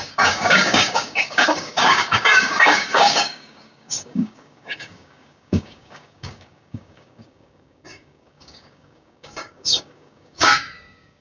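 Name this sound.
pot lid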